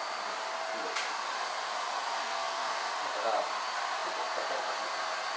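Handheld hair dryer running steadily, a constant blowing hiss with a faint whine. A single sharp click comes about a second in.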